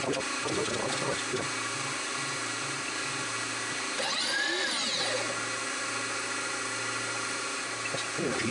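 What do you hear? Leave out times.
Vertical milling machine spindle running with an edge finder, a steady whine with several tones.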